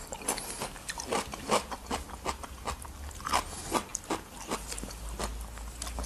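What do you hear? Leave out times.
A man chewing a crunchy cucumber slice after a shot of vodka: soft, irregular crunches and mouth sounds.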